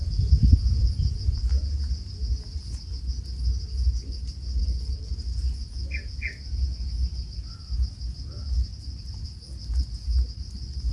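Steady high-pitched trill of insects over a low rumble, with two short high chirps about five and a half seconds in.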